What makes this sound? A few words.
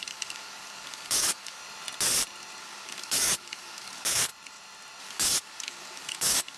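desoldering tool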